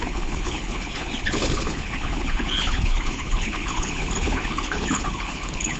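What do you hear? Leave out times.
A flock of 35-day-old broiler chickens, many birds peeping and clucking at once in a steady chatter.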